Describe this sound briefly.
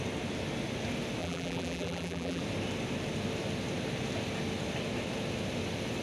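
Passenger train's coaches rolling slowly along the track on arrival: a steady rumble and hiss of wheels on rail, with a faint steady hum.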